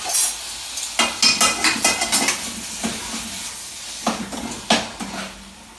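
Metal cooking pots, lids and spoons clinking and knocking on a gas cooker in irregular knocks. A quick run of clinks comes about one and a half seconds in, and further single knocks follow, the sharpest about four and a half seconds in.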